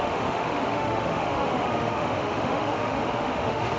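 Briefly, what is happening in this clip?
Steady road, wind and engine noise of a 1985 Hobby 600 motorhome on a Fiat Ducato chassis cruising at about 100 km/h, with a steady low engine drone underneath.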